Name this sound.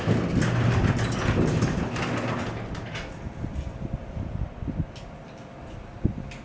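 garage door opener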